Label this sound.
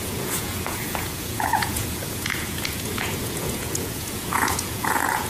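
puppy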